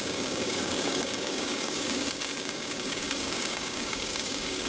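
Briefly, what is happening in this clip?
Beef and squid sizzling steadily in a foil-lined frying pan on a portable gas stove, with a few light clicks.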